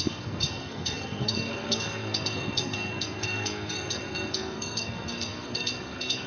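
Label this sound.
level crossing bell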